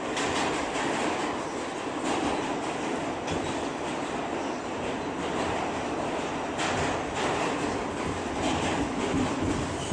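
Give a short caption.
New York City subway train running at speed, heard from inside the car: a steady rumble with wheel clatter and irregular clacks over the rails.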